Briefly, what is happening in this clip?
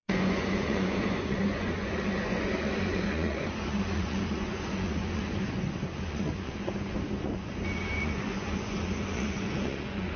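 Marine diesel engine running steadily with a low, even hum, over a rush of wind and churning water.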